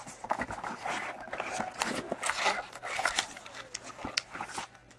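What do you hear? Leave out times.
Foil-wrapped trading-card packs crinkling and rustling as they are pulled by hand out of a cardboard hobby box, with irregular scrapes and taps of the cardboard.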